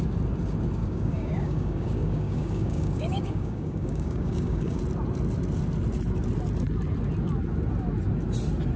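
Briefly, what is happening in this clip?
Steady low jet-engine and airflow noise inside the economy cabin of an Airbus A330-300 airliner in flight.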